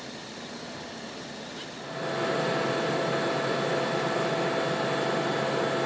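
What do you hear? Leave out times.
Crane truck's engine and hydraulics running steadily during a lift, a constant mechanical noise with a held whine.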